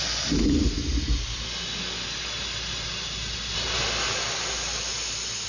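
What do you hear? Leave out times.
Compressed air hissing out of the bleed valve of a 4000 psi (300 bar) electric PCP air compressor as the valve knob is opened, bleeding off the pressure.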